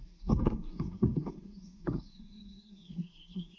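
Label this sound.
baby bird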